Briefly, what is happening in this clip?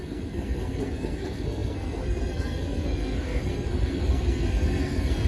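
CSX freight locomotives sound their air horn in long blasts for a grade crossing.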